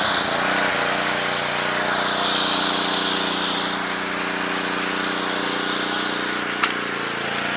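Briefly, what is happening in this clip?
Pressure washer's Honda GCV190 single-cylinder engine running steadily under load, with the steady hiss of high-pressure water spraying from a surface cleaner onto concrete.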